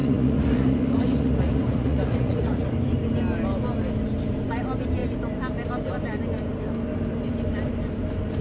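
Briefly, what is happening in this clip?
Volvo B9TL double-decker bus's 9.4-litre six-cylinder diesel engine and driveline droning, heard inside the upper deck.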